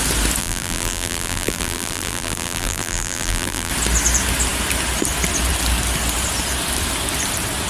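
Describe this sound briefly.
Steady rain falling, with scattered individual drops hitting close by as sharp taps.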